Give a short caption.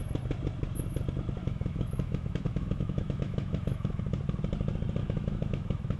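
Trials motorcycle engine running at low revs with a rapid, even firing beat as the rider works through the section.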